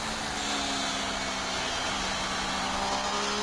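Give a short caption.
Triumph Daytona 675 three-cylinder engine heard onboard at racing speed, with wind rushing over the microphone.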